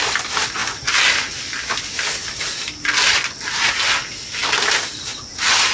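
Handfuls of chopped leafy greens being lifted, tossed and turned over on a plastic sheet: repeated rustling swishes of leaves on crinkling plastic, about one a second.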